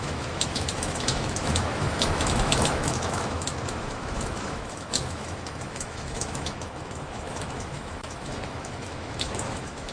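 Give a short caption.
Raindrops dripping on a porch, many recorded drip samples layered together.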